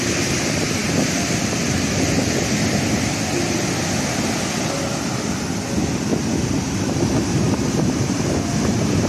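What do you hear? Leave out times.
Ocean surf breaking and washing up a sandy beach, with wind buffeting the microphone.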